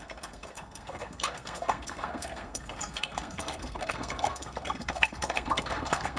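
A dog eating yogurt, lapping it up with rapid, irregular strokes of the tongue.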